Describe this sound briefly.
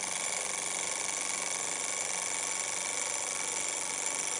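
Davies Charlton toy hot air (Stirling-type) engine running steadily at speed, its flywheels spinning, with a steady hiss over the mechanical running.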